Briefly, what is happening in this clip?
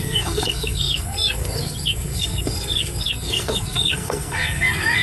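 Backyard laying flock calling: constant rapid high chirps with chicken clucks among them. A few sharp clicks of eggs being handled and set into cardboard egg trays.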